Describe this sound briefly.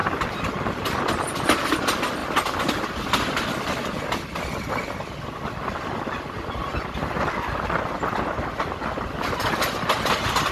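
Passenger train carriage rolling along the track, its wheels clattering with a dense run of clicks over the rails.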